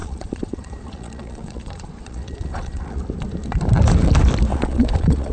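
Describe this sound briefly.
Underwater sound picked up through a soft waterproof camera housing: a low, dull wash and sloshing of water moving around the camera as it swims over the reef, with a few knocks.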